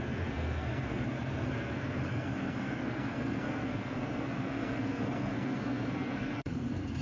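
A car engine running steadily on a chassis dyno. After a sudden cut near the end, a Cadillac CTS-V coupe's V8 runs and rises briefly in revs.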